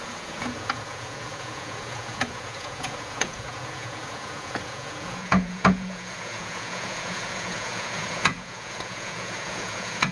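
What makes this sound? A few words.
bamboo cutting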